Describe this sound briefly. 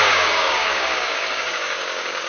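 VW Golf IV 1.4 75 PS four-cylinder petrol engine being revved.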